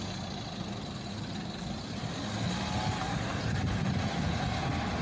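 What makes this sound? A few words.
ambient noise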